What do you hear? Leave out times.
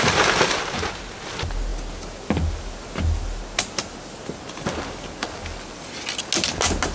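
Nylon tent fabric rustling and camping gear being handled as a backpacking tent and its rain fly are taken down and packed. The rustling comes in uneven swells.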